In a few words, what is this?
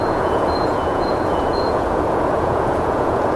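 bird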